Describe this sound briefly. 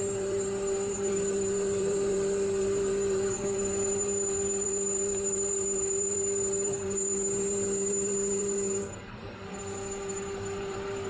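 Small desktop CNC mill running its spindle in a steady whine while it cuts plastic, on the final cut-out pass around a part left without holding tabs.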